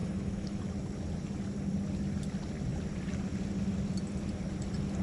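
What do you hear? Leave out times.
A steady low mechanical hum with a constant pitch, like a motor running.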